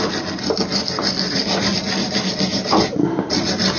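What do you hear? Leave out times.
A stiff brush scrubbing back and forth over the metal end cap of a lathe live centre to clean it, in quick rasping strokes.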